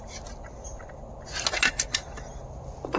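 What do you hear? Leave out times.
Clicks and knocks of 3D-printed plastic gun parts being handled.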